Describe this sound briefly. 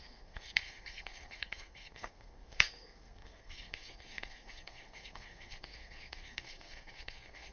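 A valve being lapped by hand into its seat in the aluminium cylinder head of a Jerry Howell V-twin model engine: a fine scratching as the valve is turned against its seat.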